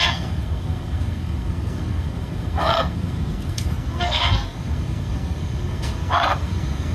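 Blue-and-yellow macaw giving four short, harsh squawks a second or two apart.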